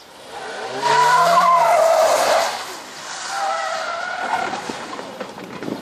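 Hyundai Accent's tyres squealing loudly through a tight turn for about two seconds, with the engine revving beneath, then a second, quieter squeal through the next turn.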